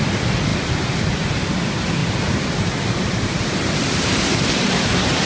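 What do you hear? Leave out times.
Brown floodwater pouring over a river weir and churning in the white water below it: a steady rush.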